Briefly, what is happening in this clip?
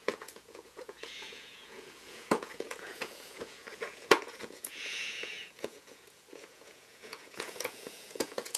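Cardboard product box and paper insert being opened and handled close to the microphone: many sharp clicks and taps with short bursts of rustling and crinkling.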